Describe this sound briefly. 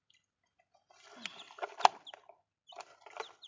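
Chickens clucking in short repeated runs, with a few sharp clicks and knocks.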